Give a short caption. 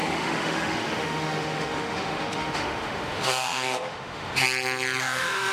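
A column of heavy trucks driving past on a highway, diesel engines and tyres running steadily.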